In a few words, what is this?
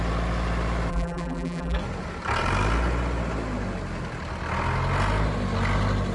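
tractor engine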